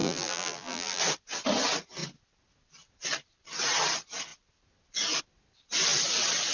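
Irregular rustling and rubbing noises in several separate bursts, the longest running for about two seconds near the end.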